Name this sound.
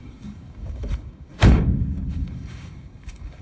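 car door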